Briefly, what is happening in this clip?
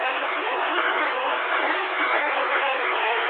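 Steady static hiss of band noise from a CB radio's speaker, with no station coming through between transmissions.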